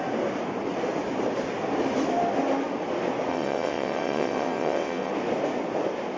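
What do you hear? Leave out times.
WCAM-3 electric locomotive horn: a short blast.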